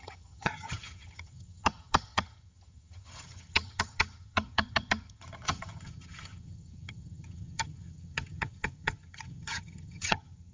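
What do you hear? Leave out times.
Irregular sharp knocks, cracks and scrapes of a knife chopping and shaving wood to make a cup and chopsticks, some blows with a short hollow ring, over a steady low rumble.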